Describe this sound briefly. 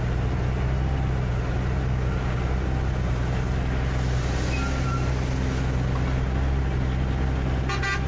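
Truck engine running steadily on the move, heard from inside the cab as a loud low drone.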